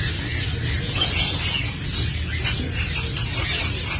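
Small birds chirping and chattering in a steady background chorus.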